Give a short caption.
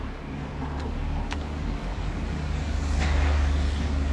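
A motor vehicle driving past on the street.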